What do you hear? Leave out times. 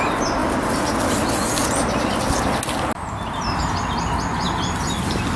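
Steady rumble of road traffic from a busy roundabout, with small birds chirping and singing over it.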